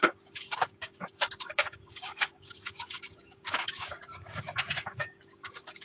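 Knife prying and scraping coconut flesh out of pieces of broken coconut shell: faint, irregular clicks and short scrapes of the blade against the hard shell.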